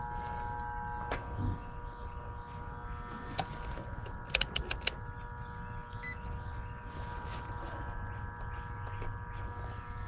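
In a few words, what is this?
electrical hum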